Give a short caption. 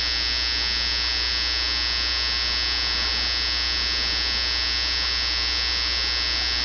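Steady electrical hum with a constant faint high whine over it, unchanging throughout: the background noise of the recording setup, with no other sound.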